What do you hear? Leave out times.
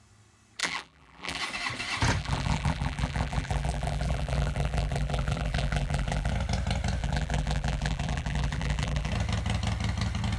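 Harley-Davidson V-twin bored out to 124 cubic inches, cold-started.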